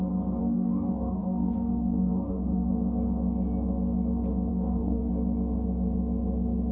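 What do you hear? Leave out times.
Large Paiste planetary gong sounding a steady, dense wash of many tones with a fast pulsing shimmer, kept going by a felt mallet played softly on its face. A few faint light ticks are heard.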